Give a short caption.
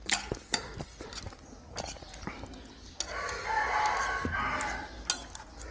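Metal spoon and fork clicking and scraping on a plate.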